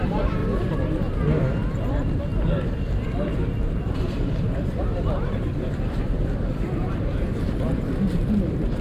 cologne, schildergasse, passanten
hochbetrieb am feitga nachmittag, gesprächsfetzen, stimmen, schritte
soundmap nrw: social ambiences/ listen to the people - in & outdoor nearfield recordings